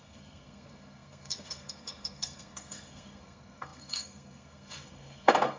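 A metal spoon clinking against a glass mixing bowl while scooping pancake batter: a quick run of light clinks, one more a little later, then a louder, short clunk near the end.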